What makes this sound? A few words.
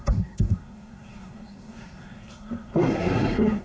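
keyboard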